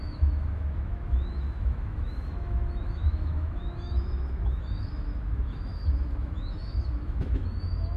cologne, rheinauufer, at the malakow tower
sonntäglicher kaffeebetrieb, seevögel und der verkehr der rheinuferstrasse
soundmap nrw: social ambiences/ listen to the people - in & outdoor nearfield recordings